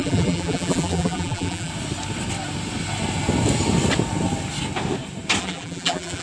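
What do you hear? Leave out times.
JCB 3DX backhoe loader's diesel engine running under load as the backhoe digs soil and swings to dump it into a tipper lorry.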